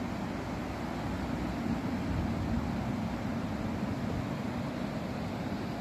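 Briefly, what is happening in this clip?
Rain-swollen wadi rushing over rocks in white water.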